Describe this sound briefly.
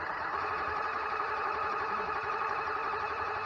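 Electric LEGO Technic motors and gear train of an RC tracked vehicle whining steadily, heard close up from a camera mounted on the vehicle.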